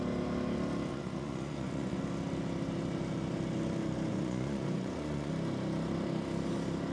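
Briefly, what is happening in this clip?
Small motorbike engine running steadily while riding along a road, with wind and road noise.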